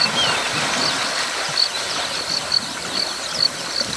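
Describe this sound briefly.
Water splashing and sloshing as African elephant bulls swim, roll and wrestle in a waterhole.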